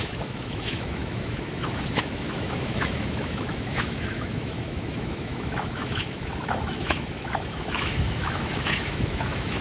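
Wind buffeting the microphone with a steady low rumble over a choppy river, and small irregular splashes of water lapping at the bank.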